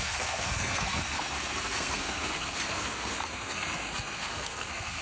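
Lava flow advancing over snow, giving a loud, steady hiss with faint crackling throughout. The hiss cuts off suddenly about four and a half seconds in, leaving a low rumble.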